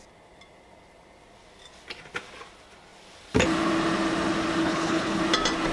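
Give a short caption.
A few clicks from a gas stove's knob.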